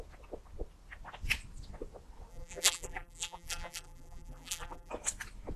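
Close-miked chewing and wet mouth smacks from eating a cream-filled cake: irregular short smacks and clicks, a few a second.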